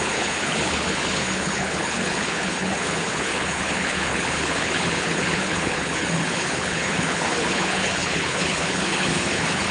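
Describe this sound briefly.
Corn puff snack production line machinery running: extruder, conveyor motors and dryer together make a steady mechanical din with a low hum.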